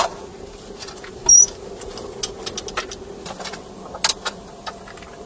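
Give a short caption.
Metal parts of a hand-operated espresso press clicking and knocking as they are handled and fitted together.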